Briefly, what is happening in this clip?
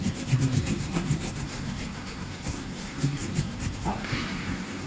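Colored pencil scratching on drawing paper in quick, repeated short strokes as hair is shaded in, faint.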